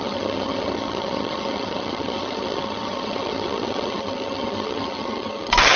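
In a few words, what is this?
revolver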